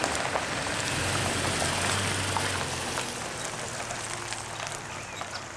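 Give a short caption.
Toyota Tacoma pickup towing a teardrop camper drives past on an asphalt road.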